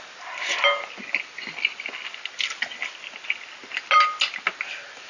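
Close-up eating sounds from a bowl of cheesy ramen: a utensil clicking and clinking against the dish, with soft wet chewing of noodles. The sharpest clinks come about four seconds in.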